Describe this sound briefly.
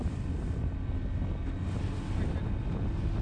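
Outboard motor of an open fishing boat running steadily at speed, with water rushing past the hull and wind buffeting the microphone.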